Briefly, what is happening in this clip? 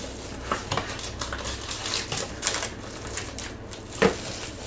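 Irregular crinkles, clicks and taps of trading-card packaging being handled: foil pack wrappers and card boxes being opened and set down.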